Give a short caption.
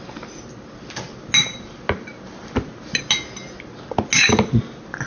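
Tableware clatter: a metal spoon and a plastic suction bowl clinking and knocking on a high-chair tray.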